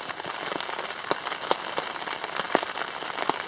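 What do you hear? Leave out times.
Rain pattering on a tarp overhead: a steady patter of many small drops.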